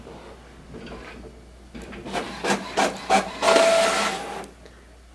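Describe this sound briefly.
Office printer printing, its mechanism whirring and clicking in two spells.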